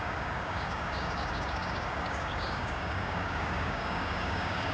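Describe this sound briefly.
Conrail diesel freight locomotives approach at slow speed under a slow order, their engines rumbling steadily and growing gradually louder.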